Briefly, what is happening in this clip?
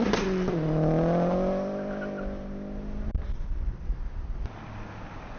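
Modified cars' engines accelerating hard away one after another, the pitch climbing and dropping with each gear change.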